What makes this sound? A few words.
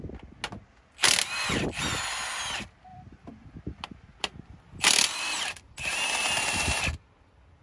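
impact wrench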